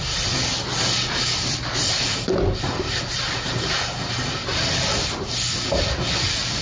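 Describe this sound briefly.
A hand rubbing oil into a wooden axe handle: a steady rubbing hiss, broken by a few sharp knocks.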